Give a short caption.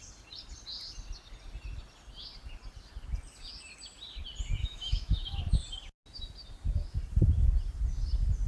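Small birds chirping and calling in woodland, with many short high calls.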